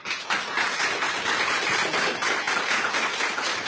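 Audience applauding: many hands clapping densely and steadily, starting a moment in.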